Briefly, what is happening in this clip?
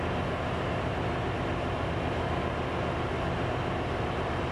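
Steady noise of a ship's engine room, with auxiliary machinery running and a few steady tones over a broad, even hum. The main diesel engine is not the source: it is stopped, its crankcase doors open for inspection.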